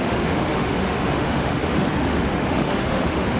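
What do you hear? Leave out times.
Steady rush of a shallow rocky river pouring over a low concrete weir and cascading among boulders.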